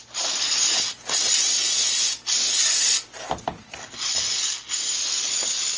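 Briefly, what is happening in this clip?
Aerosol cleaner can spraying down a hydraulic pump casing in a series of about ten hissing bursts, the first one long and the rest short, with brief pauses between them.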